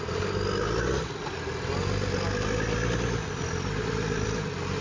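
Engine of a modified off-road 4x4 running at low revs as it crawls over roots on a forest trail, the revs rising briefly about a second in and then settling back.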